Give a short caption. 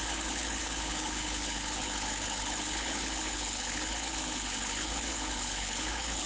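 Mitsubishi L300 four-cylinder diesel engine running steadily at idle, with the hand throttle at the injection pump. The running is rough and growling ('ngorok'), the complaint being shown alongside a lumpy, too-low idle.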